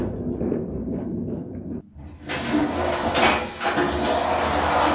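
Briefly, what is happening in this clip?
Heavy workshop machines on castor wheels being rolled across rough ground and a hard floor: a rumbling rolling noise in several short sections.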